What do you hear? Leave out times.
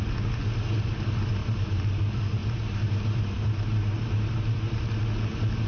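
Jaguar E-type engine running at steady cruising speed, a continuous low drone mixed with road and wind noise, heard from inside the car.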